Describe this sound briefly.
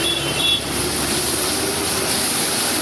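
Steady street noise of traffic and a gas wok burner running under a wok, with a vehicle horn tooting a few times.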